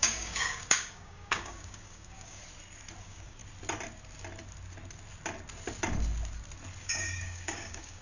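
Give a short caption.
Paratha frying in oil on a hot tawa with a faint sizzle, while a metal spatula scrapes and taps against the pan as it is slid under the paratha and pressed down.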